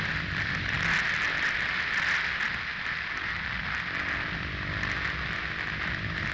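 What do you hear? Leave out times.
KTM 530 EXC-R single-cylinder four-stroke dirt bike riding at speed.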